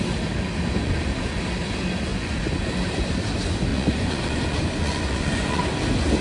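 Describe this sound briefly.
Freight cars rolling past at a railroad grade crossing: a steady rumble and clatter of steel wheels on the rails.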